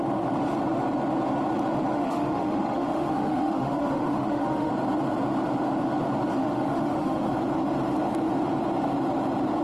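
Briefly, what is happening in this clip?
Steady in-flight cabin noise of a Boeing 767-300ER heard from inside the cabin: the even drone of the wing-mounted Rolls-Royce RB211 turbofan mixed with airflow over the fuselage.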